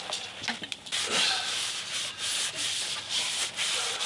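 Oil-soaked paper towel rubbed in repeated strokes over a freshly carved pine spoon, oiling the finished wood, after a few light knocks near the start.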